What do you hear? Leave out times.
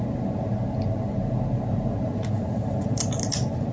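Steady low hum of indoor background noise.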